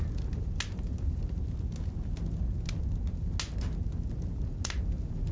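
Steady low rumble with about eight sharp, irregularly spaced clicks on top of it.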